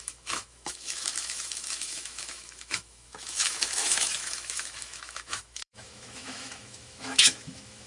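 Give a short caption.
Small polystyrene foam beads crinkling and rustling as a hand presses and sweeps through them, with a few sharp clicks in the rustle.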